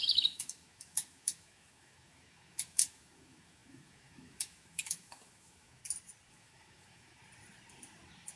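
Scattered sharp metallic clicks, about a dozen at uneven intervals, from an 1889 Bodeo revolver being handled: the cylinder turned chamber by chamber and cases worked out through the Abadie loading gate. A bird chirps briefly at the very start.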